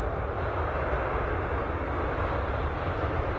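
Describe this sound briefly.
A Boeing 767-424ER's twin General Electric CF6 turbofan engines at takeoff thrust: a steady deep roar through the takeoff roll. It turns harsher and brighter as the jet passes.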